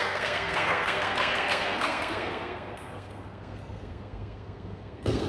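Table tennis ball clicks and bounces over a burst of hall noise that dies away over about three seconds. About five seconds in there is a sharp, loud hit.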